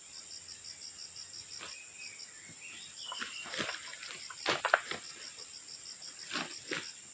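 Oil palm fruit bunches kicked and shoved along the ground by a booted foot, a few scuffing knocks and rustles, loudest about five seconds in. Under them, steady pulsing insect chirping.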